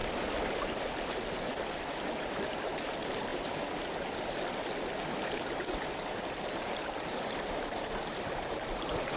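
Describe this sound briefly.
Steady rush of a shallow, fast mountain river flowing over rocks.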